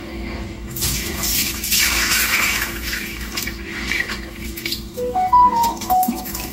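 Seasoned cooking oil poured from a pot through a wire-mesh strainer into a glass container, trickling and dripping faintly.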